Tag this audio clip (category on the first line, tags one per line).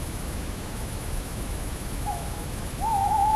Soundscapes > Nature
Cote-dor
D104
forrest
late-evening